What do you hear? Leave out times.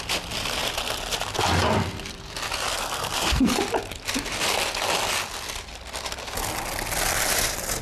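Paper and plastic crinkling and rustling as gloved hands fold and press a lump of heated recycled plastic wrapped in paper on a baking tray.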